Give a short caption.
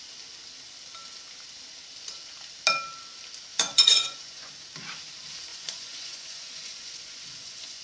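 Chopped onions sizzling in oil in a frying pan, stirred with a spoon.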